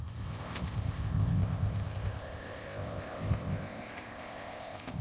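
A 1996 Nissan XE pickup with a 2.4-litre four-cylinder gas engine driving past at road speed, mostly tyre and road noise with a low engine rumble, building over the first second. The sound breaks off suddenly about five seconds in.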